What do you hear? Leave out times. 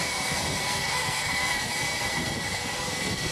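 Airbus A319 airliner's twin jet engines running at idle while it turns and lines up on the runway: a steady roar with a constant high whine, not spooling up.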